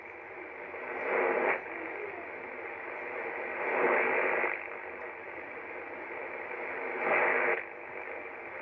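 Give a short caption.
Icom IC-725 HF transceiver's receiver hiss and static as the tuning dial sweeps across the band in USB mode.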